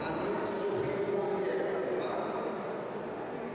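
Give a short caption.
Voices shouting and calling out across a sports hall, drawn out in long calls rather than conversational speech.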